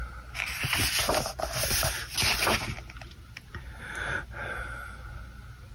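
A coloring book page being turned: a dry paper rustle lasting about two seconds, followed by a softer brush of paper about four and a half seconds in.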